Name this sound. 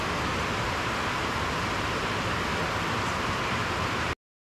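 noise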